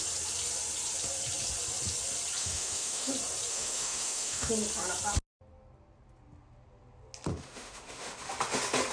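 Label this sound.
sink tap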